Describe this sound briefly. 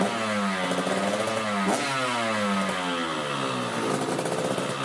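Two-stroke dirt bike engine, fresh from a new cylinder head, CDI and reed valve block, running on the stand and being blipped to warm it up.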